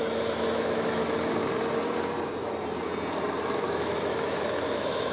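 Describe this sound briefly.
Skid steer engine running steadily under work.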